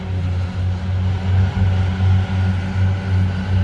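Farm tractor's diesel engine running steadily under load as it drives a disc mower through grass, a low drone that swells and fades slightly.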